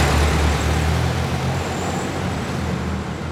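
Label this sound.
car engine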